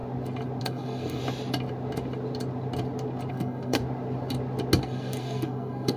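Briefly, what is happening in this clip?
Light metallic clicks and ticks, irregular and scattered, from a BKS key being turned in a BKS 8000 euro-profile cylinder, its cam rotating. A steady low hum runs underneath.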